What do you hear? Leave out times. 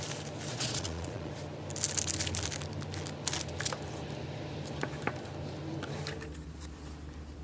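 Plastic packaging on a slime jar crinkling and tearing as it is unwrapped.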